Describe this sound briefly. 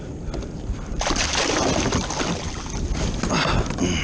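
Water splashing as a hooked kawakawa (false albacore) thrashes beside a plastic kayak and is hauled aboard.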